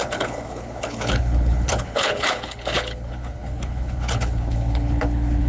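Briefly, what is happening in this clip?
Mini excavator's engine running steadily under load while its bucket digs around a large tree stump, with a held hydraulic tone that comes and goes as the boom strains. Sharp knocks and clatters of the bucket against soil and roots come in clusters.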